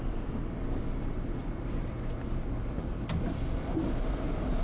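Inside a moving R179 subway car: steady low rumble of the wheels on the rails, with two sharp clicks about three and four seconds in.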